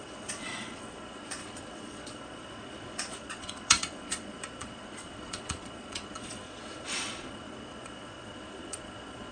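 Scattered small clicks and taps as oscilloscope probe tips and hook clips are handled against a video deck's test-point pins and metal chassis, the sharpest click about three and a half seconds in, with a soft brief rustle later on. A faint steady high whine sits underneath.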